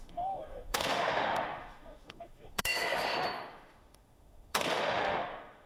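Three single shots from a Zastava M57 Tokarev pistol in 7.62x25, about two seconds apart. Each sharp crack trails off over about a second.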